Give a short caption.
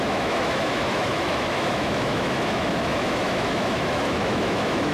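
Orion launch abort system's attitude control motor, a solid-propellant rocket motor, in a hot fire: a steady, loud rushing noise of exhaust jetting from its side nozzles.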